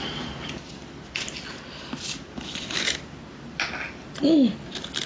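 Cutlery clicking and scraping on a plate as a crumbly scone is cut and eaten, in scattered short clicks. Near the end, a short falling 'mm'-like sound from a person's voice.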